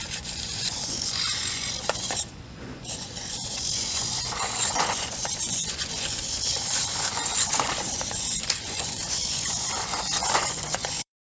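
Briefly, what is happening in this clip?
Small hobby servo motors whirring in the 3D-printed Critter walking robot as its plastic legs push and scrape on concrete.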